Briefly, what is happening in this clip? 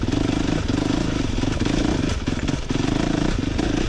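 Honda CRF450RX dirt bike's single-cylinder four-stroke engine running under load while climbing a rocky, rutted trail, the engine note dipping briefly many times as the throttle comes on and off over the rocks.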